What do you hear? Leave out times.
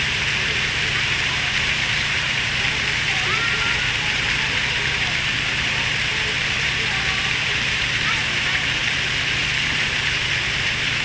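Steady rushing and splashing of a large park fountain's spray, with faint voices of people talking.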